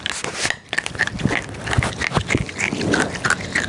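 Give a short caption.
Hard candy being crunched between the teeth: an irregular run of sharp crunches and cracks.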